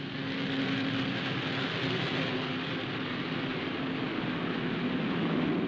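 Avro Vulcan B2 four-jet delta-wing bomber flying over, its jet engines making a steady rushing sound with a faint low hum, swelling in the first second and a little louder near the end.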